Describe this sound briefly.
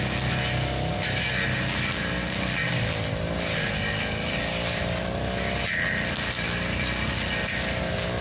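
Two-stroke 328 brush cutter with a long 45 cm blade running at cutting speed, the engine note wavering as the blade sweeps back and forth through grass and weeds.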